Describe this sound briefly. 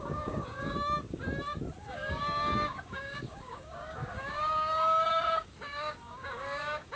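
A flock of domestic hens clucking and cackling, with many overlapping calls.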